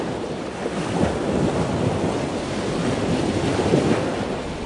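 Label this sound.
rushing noise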